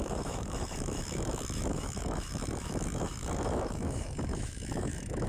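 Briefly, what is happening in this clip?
Strong wind buffeting the microphone with a loud, steady rumble.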